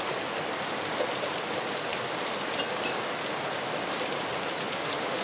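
Heavy rain falling in a steady downpour, with faint ticks of single drops hitting close by.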